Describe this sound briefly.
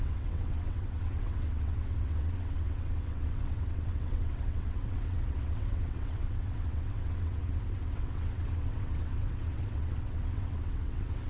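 Water taxi's engine running at a steady cruise, a constant low hum with steady overtones, heard from on board.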